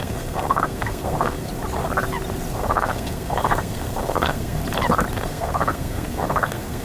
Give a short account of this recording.
Recording of frogs chorus around noon-with the Zoom H6, simultaneously above and underwater (hydrophone). It was first time I have heard frogs in this industrial lake.